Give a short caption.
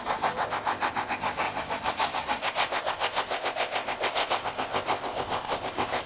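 SNCF 141 R Mikado steam locomotive running under steam, its exhaust beats coming in a rapid, even rhythm.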